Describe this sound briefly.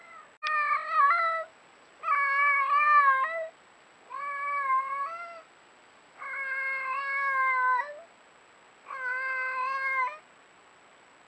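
Cat yowling close to the microphone.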